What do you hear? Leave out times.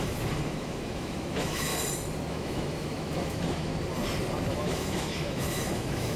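Toyama Chiho Railway electric train running, heard from inside the carriage: a steady rumble of wheels on the rails, with a few brief high squeals of the wheels.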